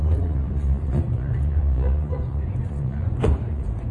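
Steady low rumble of motor vehicle traffic on the street, with one sharp knock about three and a half seconds in.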